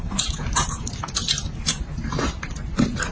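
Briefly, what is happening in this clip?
Close-up sounds of a person chewing and biting mouthfuls of spicy braised fish: wet mouth clicks and short smacking noises in irregular bursts, with louder clusters of bites at intervals.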